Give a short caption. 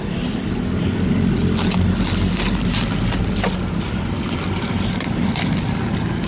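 Small scissors snipping into fibreglass chopped strand mat.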